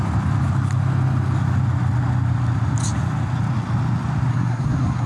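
KTM Duke 390's single-cylinder engine running steadily while the motorcycle cruises at city speed, under a steady rush of wind and road noise.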